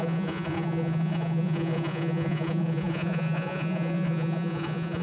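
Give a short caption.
A PQC slipform concrete paver running with a steady, even drone.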